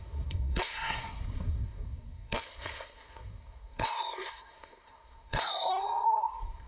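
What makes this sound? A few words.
revolver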